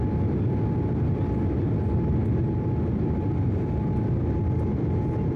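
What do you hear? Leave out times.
Steady cabin noise of a Boeing 787 airliner in flight on its approach, the engines and airflow heard as a constant deep rush.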